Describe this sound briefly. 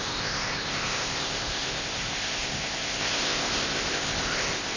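A waterfall plunging into a pool: a steady rush of falling water.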